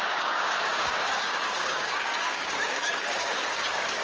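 Studio audience applauding, loudest at the start and slowly easing off.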